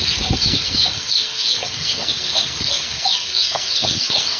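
Newly hatched chicks peeping, a steady stream of short, high cheeps that fall in pitch, with a few low thuds in the first second.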